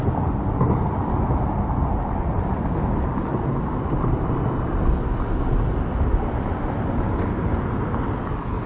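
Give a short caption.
City street ambience: traffic running on wet roads, with passers-by talking.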